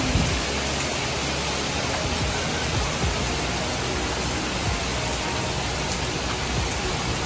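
Heavy rain falling steadily, a constant even hiss. A brief thump right at the start.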